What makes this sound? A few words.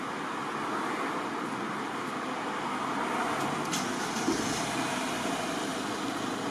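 car engine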